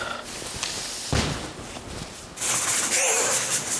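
A large ink-loaded calligraphy brush is struck down onto paper on the floor with one sharp thud about a second in. In the last part it is dragged across the paper in a rough, hissing scrape.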